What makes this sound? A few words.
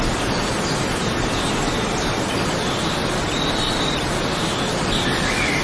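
outdoor ambience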